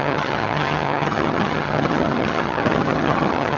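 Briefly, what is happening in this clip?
Fireworks display: a rapid, unbroken barrage of aerial shell bursts, bangs and crackle.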